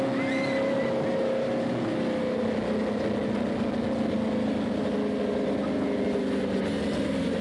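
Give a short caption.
Supercharged LS3 Corvette V8 in a sandrail, loud under way, its pitch rising and falling with the throttle.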